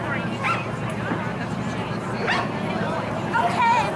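A dog yipping and barking in short, high-pitched calls, several in a quick cluster near the end, over background voices.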